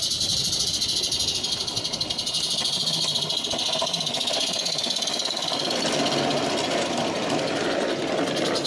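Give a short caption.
16mm-scale live-steam model train running on a garden railway: a steady hiss with a fast, even ticking.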